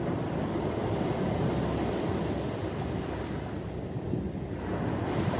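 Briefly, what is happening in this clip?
Small waves breaking and washing up a pebbly beach.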